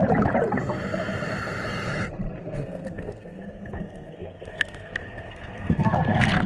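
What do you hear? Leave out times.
Scuba diver breathing through a regulator underwater, three breaths.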